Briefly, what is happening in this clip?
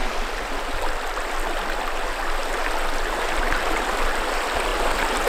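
Clear, shallow mountain river running over cobbles and around rocks: a steady, even rush of water.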